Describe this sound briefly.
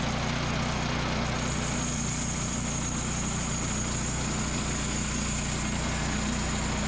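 Woodland Mills HM122 bandsaw mill running steadily on its small Kohler gas engine while the band blade saws lengthwise through a hickory log.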